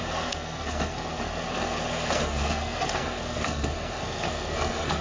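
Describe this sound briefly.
Valmet 941.1 harvester's diesel engine running steadily while the harvester head processes pine logs.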